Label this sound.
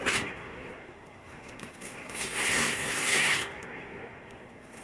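wrapping paper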